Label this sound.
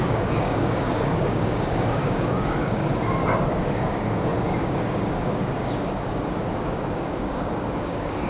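ambience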